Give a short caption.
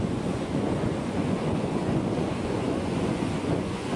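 Ocean surf breaking and washing up a beach in a steady, unbroken rush, with wind buffeting the microphone.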